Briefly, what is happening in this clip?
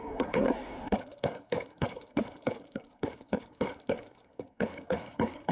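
Kitchen knife slicing sausage and meat on a wooden cutting board.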